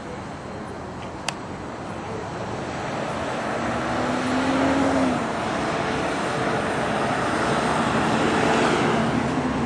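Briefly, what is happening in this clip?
Road traffic noise.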